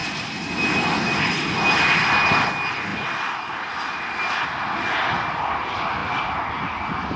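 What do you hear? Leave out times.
Cessna 750 Citation X+ business jet's twin Rolls-Royce AE3007 turbofans spooling up to takeoff power on the takeoff roll.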